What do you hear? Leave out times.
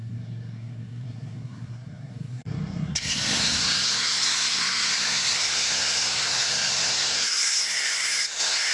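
Electric angle grinder with a cut-off disc cutting through a steel motorcycle sprocket.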